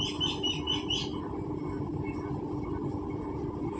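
A bird chirping: a quick run of short high chirps in the first second or so, over a steady low hum.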